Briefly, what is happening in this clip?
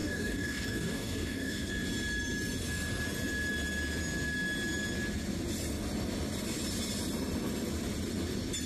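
Freight train of covered hoppers and tank cars rolling past with a steady, loud rumble of wheels on rail. High-pitched wheel squeal rides on top.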